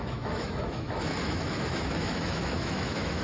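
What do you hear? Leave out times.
Water-powered sawmill machinery running.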